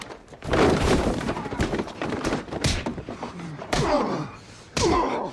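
Punches landing in a fistfight: a run of heavy thuds about once a second, each followed by grunts and groans of pain.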